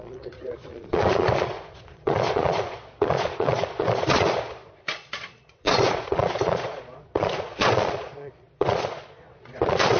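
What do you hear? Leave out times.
Pistol fire in a practical shooting stage: many shots in quick pairs and short strings, with brief pauses between groups as the shooter moves between positions.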